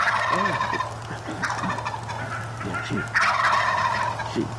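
Osceola wild turkey gobblers gobbling: three loud, rattling gobbles, one about every second and a half.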